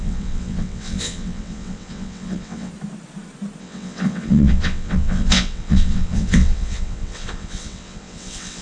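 Scattered small clicks and taps of a screwdriver working the screws of a BB gun's plastic housing, with loose screws and plastic parts knocked as they are handled. A low hum sits underneath and fades out twice.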